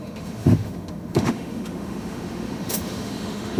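Road and engine noise inside a moving car's cabin. Two dull thumps about two-thirds of a second apart come near the start, and a light click follows about three seconds in.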